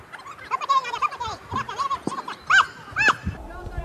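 High-pitched voices shouting short calls one after another across an open pitch, the two loudest shouts coming about three seconds in.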